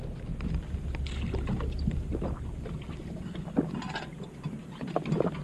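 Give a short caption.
Steady low rumble of a small fishing boat under way, with water and wind noise.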